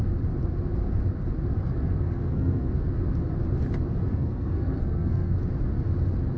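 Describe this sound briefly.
Toyota AE101 Corolla GT's 4A-GE 20-valve four-cylinder engine and tyre noise heard from inside the cabin while cruising at a steady speed: a steady low rumble.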